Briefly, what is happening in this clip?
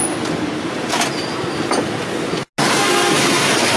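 Steady din of street traffic.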